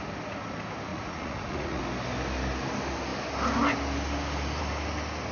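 Small dogs play-fighting, one giving a short yip a little past halfway, over a steady rumble of street traffic.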